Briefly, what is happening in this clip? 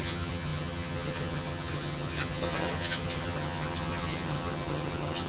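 Putzmeister TK70 trailer concrete pump's engine running steadily, a constant drone.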